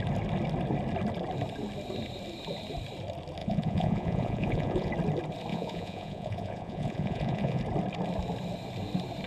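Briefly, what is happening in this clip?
Scuba diver breathing through a regulator underwater.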